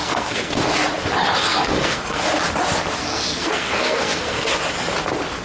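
Diamond painting canvas in its plastic protective film being unrolled and smoothed flat by hand: irregular crinkling and rustling with small taps and clicks.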